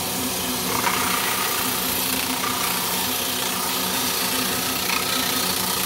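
Benchtop disc sander running steadily with dust collection on: a low motor hum under a high hiss. A wooden board's corner is touched lightly to the spinning abrasive disc to round it.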